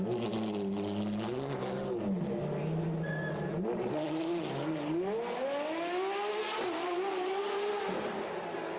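Ferrari FXX-K EVO's naturally aspirated V12 engine revving in short rises and falls, then accelerating hard in a long rising pull about three and a half seconds in, easing off near the end as the car moves away.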